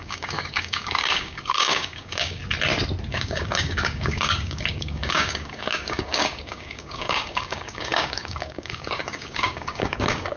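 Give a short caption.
Siberian husky chewing and crunching a raw chicken leg quarter.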